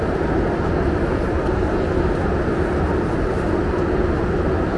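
Steady cabin noise inside a Boeing 747-8 airliner: an even, low rushing sound with no breaks or changes.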